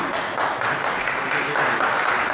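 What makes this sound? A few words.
applause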